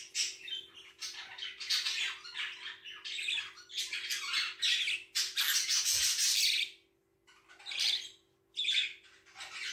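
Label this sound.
budgerigar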